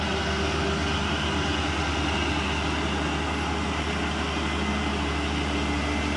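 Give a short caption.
Heavy diesel trucks running in slow traffic, a steady low engine drone.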